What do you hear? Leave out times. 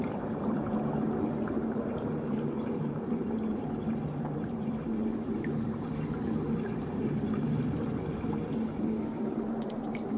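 Water heard underwater through a diving camera's housing: a steady rush and bubbling of water over a low hum, with many small clicks and ticks scattered through it.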